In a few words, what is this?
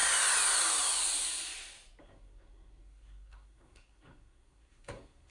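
cordless drill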